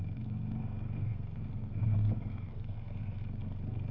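Outboard motor on a small skiff running steadily, with a louder low swell about two seconds in.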